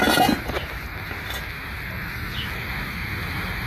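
A brief voice-like sound right at the start, then faint steady background hiss with nothing else in it.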